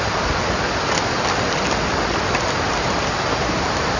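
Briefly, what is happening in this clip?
A steady rushing hiss with a few scattered sharp crackles from a small wood fire.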